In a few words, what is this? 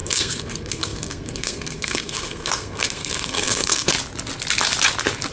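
foil wrapper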